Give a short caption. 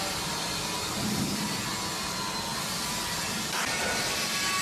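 Vacuum homogenizer mixer machine running with a steady mechanical hum and hiss.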